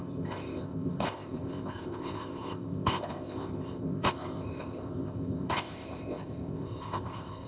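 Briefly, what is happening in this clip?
Metal wire whisk stirring granulated sugar in a stainless steel pan, with irregular scraping and clinking of the wires against the pan, over a steady low hum. The sugar is being heated dry to melt into caramel.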